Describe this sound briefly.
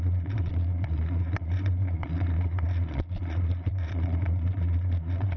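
Loud, steady low rumble of road vibration and wind picked up by a bicycle's seat-post-mounted action camera in its waterproof housing while riding on pavement, with frequent small knocks from bumps in the path.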